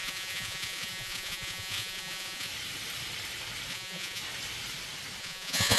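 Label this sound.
sizzling food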